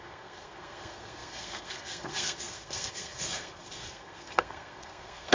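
A match-fishing pole being shipped back: a run of soft rubbing strokes as the pole slides back, then a small click and a louder, sharper knock near the end.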